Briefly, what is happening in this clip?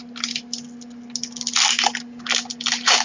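Trading cards being handled and flipped through by hand.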